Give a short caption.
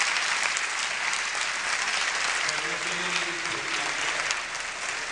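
Audience applauding in a large hall, a steady dense clapping throughout.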